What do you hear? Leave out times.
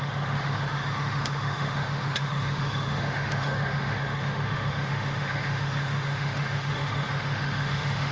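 Off-road SUV engine idling steadily.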